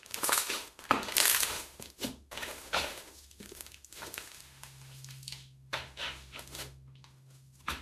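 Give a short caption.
Crunchy slime with small beads mixed in being squeezed and kneaded by hand.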